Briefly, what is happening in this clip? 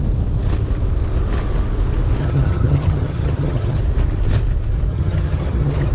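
Wind buffeting the microphone of a GoPro Hero9 Black action camera on a moving bicycle: a steady low rumbling rush, with a few faint ticks.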